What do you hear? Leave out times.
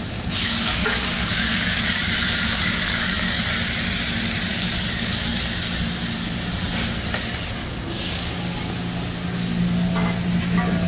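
Hot oil and beef patties sizzling in a commercial kitchen's deep fryer and on its flat-top griddle, a steady hiss over a steady low hum.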